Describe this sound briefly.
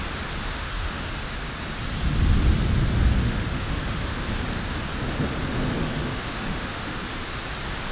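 Steady rain with thunder rumbling low several times.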